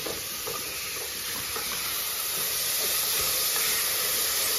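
Sliced onions and curry leaves sizzling in hot oil in an open pressure cooker, stirred with a spatula that scrapes and ticks against the metal pot. The sizzle grows louder over the first couple of seconds.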